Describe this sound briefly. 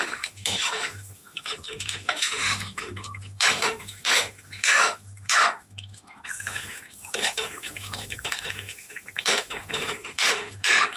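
A metal ladle stirring and scraping chicken and papaya pieces around an aluminium kadai of wet, simmering curry, with repeated clinks and splashy scrapes.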